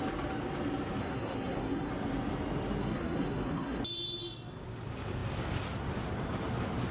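Steady street traffic noise, with a sudden break about four seconds in and a short high beep, before the noise carries on.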